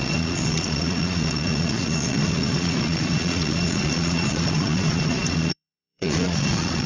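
Steady low rumbling background noise with a faint, steady high-pitched whine running through it; the sound cuts out completely for about half a second near the end.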